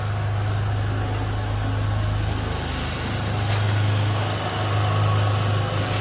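An engine running at a steady idle, a low even hum, with a light click a little under four seconds in.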